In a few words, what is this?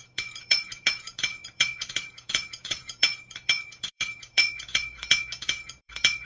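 palette knife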